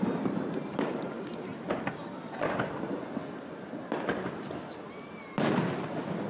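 Aerial fireworks shells bursting: a string of sharp bangs at irregular intervals, the loudest about five and a half seconds in, trailing off in a rumble.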